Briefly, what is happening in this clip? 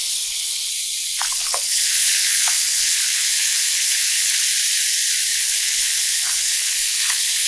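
Bath bomb fizzing in a glass bowl of water, giving a steady high hiss, with a few small splashes as a hand turns it over in the water.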